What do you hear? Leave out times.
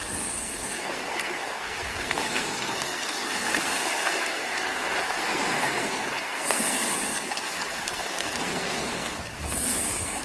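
Small waves washing through slushy ice at the water's edge.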